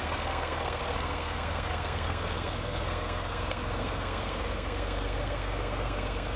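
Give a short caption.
John Deere 4020's six-cylinder diesel engine running steadily as the tractor drives about.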